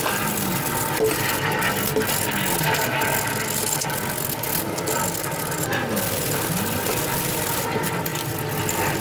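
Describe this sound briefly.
Fine sandpaper rubbing by hand over a lamp housing and its parts, with scattered sharp clicks and knocks as the parts are handled on a plastic tray.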